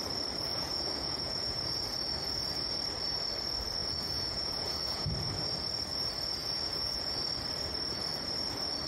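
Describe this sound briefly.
Insects trilling steadily in a high, even band.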